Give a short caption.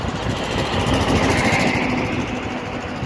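Highway traffic: vehicles, trucks among them, passing one after another, each swelling and fading in a wash of engine and tyre noise.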